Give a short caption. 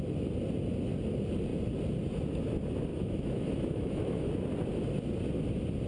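Steady, loud wind rumble buffeting a GoPro camera's microphone as the bicycle descends at speed, a deep, even roar with no breaks.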